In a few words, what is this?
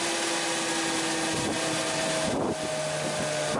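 spindle moulder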